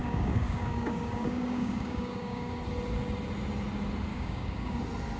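Caterpillar M318F wheeled excavator's diesel engine and hydraulics running steadily under working load as the boom and bucket are moved, a constant hum with a brief dip and rise in pitch near the end.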